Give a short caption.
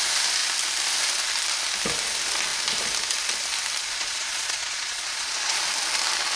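Cut green beans and spinach sizzling in a hot frying pan, a steady hiss with a few short knocks.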